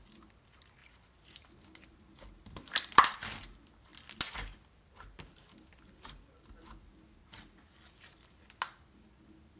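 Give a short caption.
Clear slime being kneaded and stretched by hand with pigment powder worked into it.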